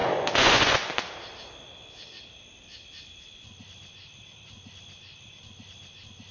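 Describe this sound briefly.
Vektor XL firework rocket bursting in the air.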